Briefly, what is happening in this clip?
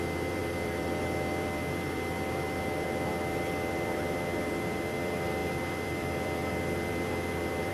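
In-flight cabin noise of a Boeing 717-200, heard from a seat beside its tail-mounted Rolls-Royce BR715 turbofan: a steady jet rush with several steady whining tones over a deep hum, unchanging throughout.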